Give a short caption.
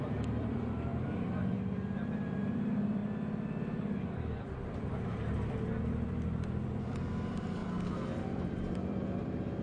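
A 2009 New Flyer D40LFR city bus under way, heard from inside: its Cummins ISL diesel engine and Voith D864.5 automatic transmission running steadily, with a tone that slowly rises and falls as the bus changes speed.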